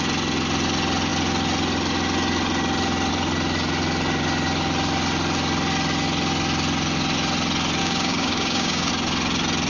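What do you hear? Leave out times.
Kubota diesel engine in a Sears Suburban 12 hydrostatic garden tractor running steadily with its throttle tied open while the tractor drives.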